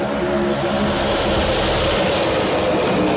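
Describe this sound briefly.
A tightly packed field of NASCAR Cup Series V8 stock cars running flat out past the grandstand.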